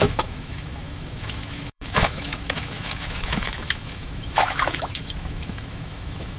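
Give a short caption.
Wet gill net being hauled into a small wooden boat: water sloshing and dripping, with scattered short sharp knocks and rustles as the net and a large rohu are handled against the hull.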